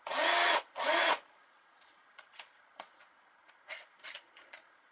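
Cheap cordless drill driving the Myford lathe's cross slide feed screw through a coupling in its chuck, run in short bursts, its motor whine rising and falling in pitch each time. Later, a few light clicks as the drill is handled.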